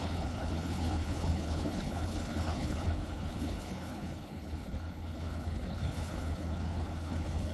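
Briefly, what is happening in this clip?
Azimut motor yacht's inboard diesel engines running in a steady low drone as it cruises past, with the rush of its bow wave and wake over it.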